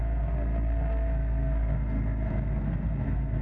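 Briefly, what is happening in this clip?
Jet boat engine running under way on a shallow river.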